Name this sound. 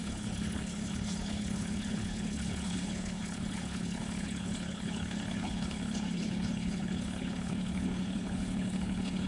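tractor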